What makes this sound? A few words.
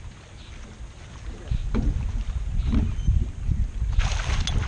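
wind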